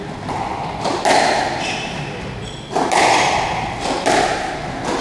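Squash rally: the ball cracks off rackets and walls about once a second, each hit ringing briefly in the enclosed court. Short squeaks of players' shoes on the wooden floor come between the hits.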